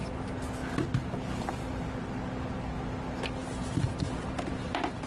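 Light knocks and taps from a large photocard binder being handled, turned on its side and opened, coming in three quick pairs over a steady low hum.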